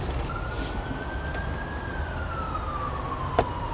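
A faint siren wailing: one tone slowly rising, then falling, then starting to rise again. A single sharp click comes about three and a half seconds in.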